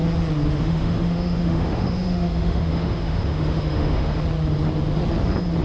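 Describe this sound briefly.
Blade 350 QX2 quadcopter's brushless motors and propellers buzzing loudly close up, the pitch wavering up and down as the throttle changes in flight. A faint steady high whine runs under it.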